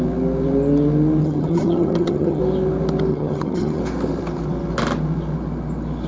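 Handling noise from a handheld camera being zoomed and moved: several light clicks and one sharper knock about five seconds in, over a low hum with faint tones gliding slowly upward.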